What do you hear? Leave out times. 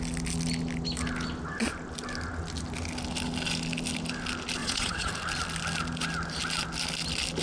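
Hands splicing a feeder timer's wires.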